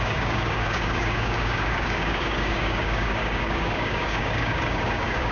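Diesel engines of heavy articulated lorries idling in a slow queue, a steady low rumble with no sudden changes.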